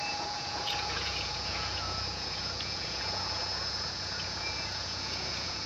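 Outdoor riverside ambience: a steady high insect drone with a few short chirps, and a low rumble that comes in about a second in.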